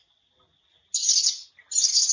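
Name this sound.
animal calls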